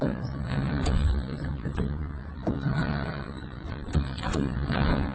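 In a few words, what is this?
cage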